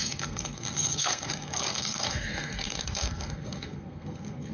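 Foil Pokémon booster-pack wrapper crinkling and tearing as it is ripped open by hand, in sharp bursts over the first three seconds or so, then falling quieter.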